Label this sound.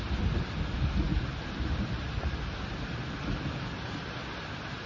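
thunder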